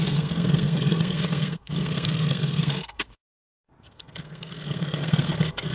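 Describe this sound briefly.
Router on a router table running and cutting joint slots in wood, a steady motor sound.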